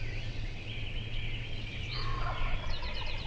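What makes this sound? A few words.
turkey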